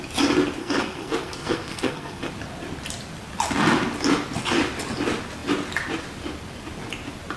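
A person chewing a mouthful of snack food, in two spells of irregular chews about half a second and three and a half seconds in, with fainter chews between.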